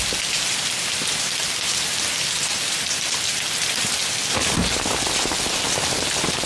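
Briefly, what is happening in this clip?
Steady rain falling with scattered drip ticks.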